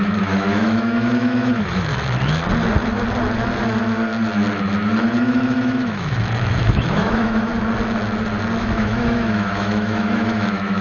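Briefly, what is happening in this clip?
SK450 quadcopter's electric motors and propellers whirring steadily in flight, heard close up from the craft itself, the pitch wavering with throttle.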